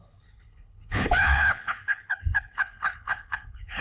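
High-pitched laughter: a shrill squeal about a second in, then a quick run of short giggles, about five a second.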